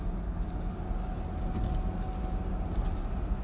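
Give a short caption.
Car driving at highway speed, heard from inside the cabin: a steady rumble of tyre and road noise with engine hum.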